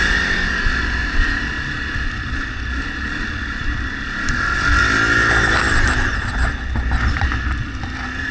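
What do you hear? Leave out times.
Can-Am Outlander L 450 ATV's single-cylinder engine running under throttle while riding through snow, its revs rising and falling several times.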